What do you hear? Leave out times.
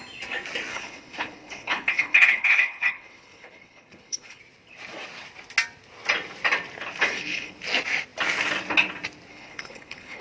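Irregular metal clinks, clicks and knocks as a steel block-machine mould and its chain drive are worked on by hand with a tool.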